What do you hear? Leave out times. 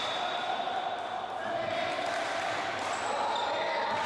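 A basketball bouncing on a gym floor.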